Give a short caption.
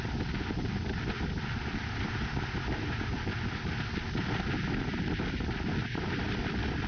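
Motorboat running at speed across open water: a loud, steady drone of the engine mixed with wind noise on the microphone.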